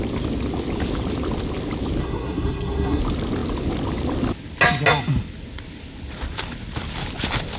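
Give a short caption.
Brinjal curry gravy bubbling in a cooking pot.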